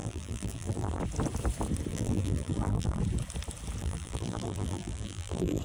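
Wind buffeting the microphone, over crackling and sizzling from the Swedish log torch fire and the hot pot it heats; louder near the end.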